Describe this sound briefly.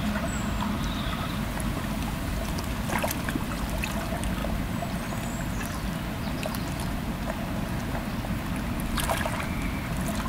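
Riverside outdoor ambience: a steady low rumble with faint, scattered bird calls and a few soft clicks.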